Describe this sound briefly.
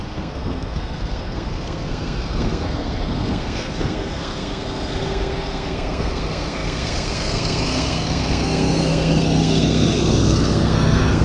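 Steady wind and road noise from a bicycle being ridden on pavement: a rushing hiss over a low rumble and hum.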